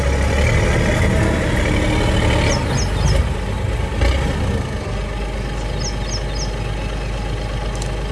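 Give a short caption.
Sherp N 1200 amphibious ATV's diesel engine working under load as the machine climbs a steep sand bank.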